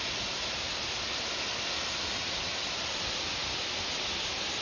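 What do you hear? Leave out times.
Large cascading waterfall: a steady rush of water pouring over rock into a shallow, rocky pool.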